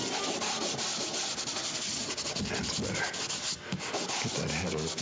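A hand rubbing hard and fast over the surface of an image being worked on: a dense, scratchy rubbing made of many quick strokes. A low humming tone comes in briefly between about four and a half and six seconds.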